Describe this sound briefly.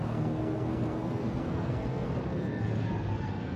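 Off-road 4WD vehicle's engine accelerating and revving, its pitch climbing.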